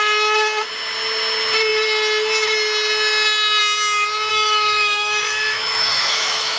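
Handheld trim router running at high speed as it is worked along the edge of a wooden board: a steady high-pitched motor whine over a hiss of cutting, dipping briefly just under a second in.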